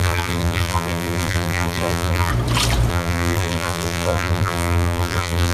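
Dye dripping and trickling from a wet wool skein into a plastic tub of dye bath, with scattered irregular drips and small splashes.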